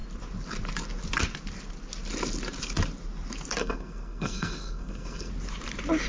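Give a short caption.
Irregular sharp knocks and clicks.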